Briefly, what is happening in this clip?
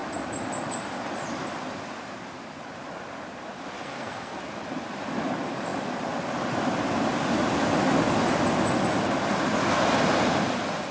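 Sea waves washing in and breaking on the shore, swelling and fading in three long rushes, with faint high chirps over them.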